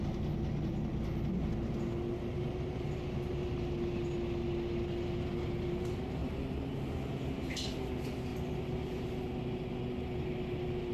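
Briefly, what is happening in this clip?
Steady engine hum heard inside a city bus cabin while it waits in traffic.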